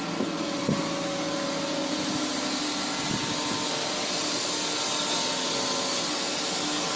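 A car engine idling with a steady hum. A sharp knock comes about half a second in, and a louder thud near the end.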